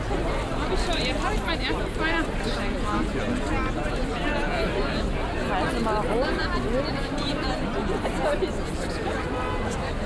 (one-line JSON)
{"title": "cologne, altstadt, alter markt, weihnachtsmarkt", "date": "2008-12-23 17:47:00", "description": "abendliche ambience des traditionellen weihnachtsmarktes auf dem kölner alter markt\nsoundmap nrw - weihnachts special - der ganz normale wahnsinn\nsocial ambiences/ listen to the people - in & outdoor nearfield recordings\nsoundmap nrw - weihnachts special - der ganz normale wahnsinn\nsocial ambiences/ listen to the people - in & outdoor nearfield recordings", "latitude": "50.94", "longitude": "6.96", "altitude": "58", "timezone": "Europe/Berlin"}